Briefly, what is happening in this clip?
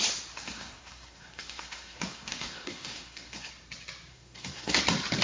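Two dachshunds play-fighting on a hardwood floor: their claws click and scrabble irregularly on the wood, mixed with the dogs' own play noises.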